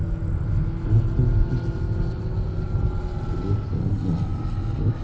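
Radio-controlled Dewoitine D.26 scale model biplane flying overhead, its motor and propeller making a steady drone with a faint high tone, over a low rumble.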